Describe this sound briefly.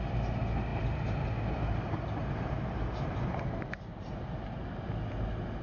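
DB class 642 Desiro diesel multiple unit running through the station, a steady low engine drone with rail noise.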